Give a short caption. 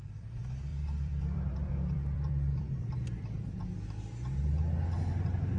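A 2020 Dodge Challenger Scat Pack's 392 Hemi V8 with a new aftermarket exhaust pulls under throttle.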